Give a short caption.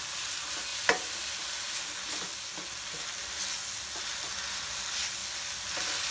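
Chopped tomatoes, onion, garlic and ginger sizzling as they are sautéed in a nonstick wok, stirred with a spatula that scrapes and clicks against the pan now and then.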